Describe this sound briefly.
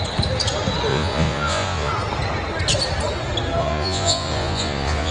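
Basketball game on a hardwood court: a ball dribbling and sneakers squeaking over the steady din of a busy gym.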